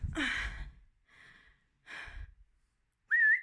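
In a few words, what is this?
whistle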